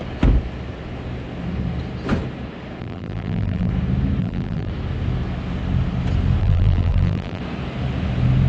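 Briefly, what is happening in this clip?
Stock Ford F-150 pickup's engine running at low revs as the truck crawls over slickrock, its drone growing steadily louder as it approaches.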